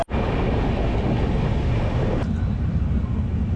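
Vande Bharat Express horn ending on a lowered pitch as the train passes, cut off by a brief dropout. Then the steady loud rumble and rush of the passing train.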